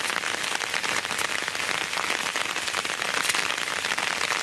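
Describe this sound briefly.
Steady, dense rain-like patter: an even hiss made of many small ticks that keeps the same level throughout.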